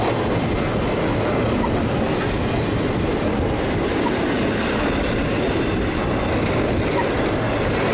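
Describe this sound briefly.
Double-stack intermodal freight train's loaded well cars rolling past close by: a loud, steady rumble and rattle of steel wheels on the rails.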